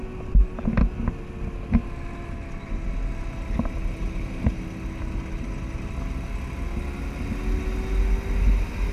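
Daimler Ferret armoured car on the move: its Rolls-Royce B60 six-cylinder petrol engine and drivetrain give a steady whine that sinks in pitch and rises again near the end, under a low rumble. Several sharp knocks and rattles, the loudest just under half a second in.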